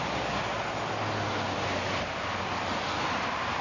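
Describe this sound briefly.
Motorway traffic noise.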